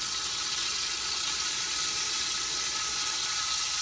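Olive oil sizzling in a frying pan, a steady hiss that grows a little louder as the pan heats, with a thin steady tone underneath.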